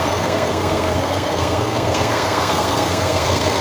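Oil and mustard-paste masala sizzling steadily in a frying pan around fried ash gourd slices.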